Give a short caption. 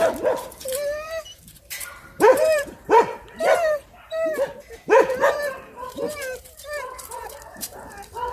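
A dog barking and yelping over and over, short high calls that mostly drop in pitch, coming in quick runs.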